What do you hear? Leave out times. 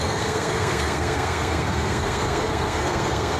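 A freight train of butane (LPG) tank wagons rolling past at close range, giving a steady, loud noise of wheels running on the rails.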